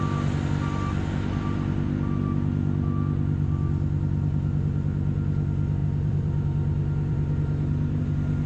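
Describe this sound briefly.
Trackless MT6 municipal tractor running steadily while blowing snow.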